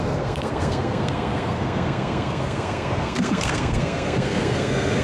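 Steady wind rumble on the microphone with surf noise from the breaking waves. A few light clicks and knocks sound through it, the loudest a quick cluster a little past halfway.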